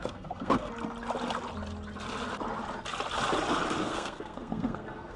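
Water splashing and trickling in plastic buckets as it is scooped and poured with a plastic dipper, in uneven splashes.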